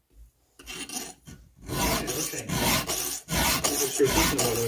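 Round chainsaw file rasping across the cutters of a chain held in a bench vise: a light stroke about a second in, then about four firmer, even strokes. The chain is being sharpened after being dulled by cutting into a rock.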